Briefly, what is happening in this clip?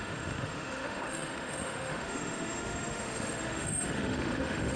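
A vehicle's engine running steadily with tyre and road rumble as it drives over a rough, muddy, rock-strewn road, heard from inside the cabin.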